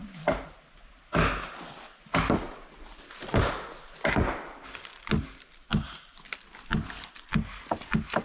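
Dry wood being broken for firewood: a dozen or so sharp, irregular cracks and snaps of dead branches, with rustling in between.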